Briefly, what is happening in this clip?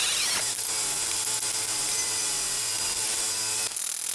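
A short run of metalworking sounds on a small steel part. First a small metal-cutting bandsaw cuts quarter-inch angle iron.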